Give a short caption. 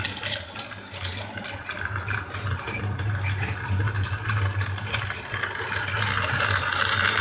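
Battery-powered toy train running around a plastic track loop: its small motor and gears whir steadily with a rattle of wheels on the track.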